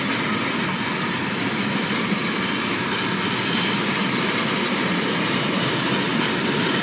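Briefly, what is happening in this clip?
Container freight train rolling past, its flat wagons' wheels giving a steady rumble and clickety-clack.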